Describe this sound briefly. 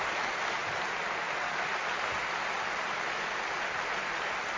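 A large theatre audience applauding steadily.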